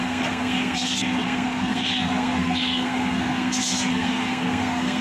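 Gulab jamun dough balls deep-frying in hot oil, a steady sizzle, with about five brief louder crackles as they are stirred and turned with a silicone spatula. A low steady hum runs underneath.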